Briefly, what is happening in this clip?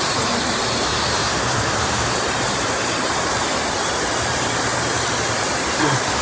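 Water running steadily, a continuous even hiss.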